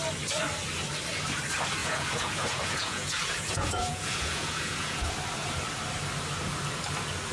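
A pan of hot water with freshly added squid pieces heating on a gas burner, being blanched short of a boil: a steady hiss, with a few light clicks and knocks in the first half.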